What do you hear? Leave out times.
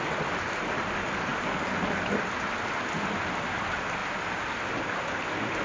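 Heavy rain falling steadily, its even hiss of drops on the ground and surfaces.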